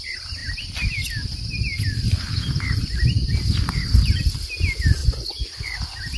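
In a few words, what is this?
insects and birds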